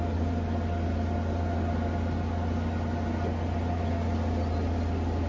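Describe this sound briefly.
Farm tractor engine running at a steady speed, heard close up from the hood beside the exhaust stack: a constant low drone that holds an even pitch throughout.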